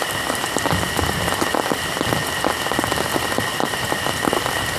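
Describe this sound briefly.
Steady heavy rain falling, an even hiss dotted with drop ticks.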